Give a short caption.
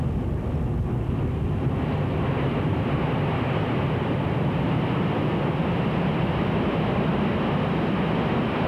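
Steady loud rushing noise of wind on the microphone over the low hum of a boat's engine.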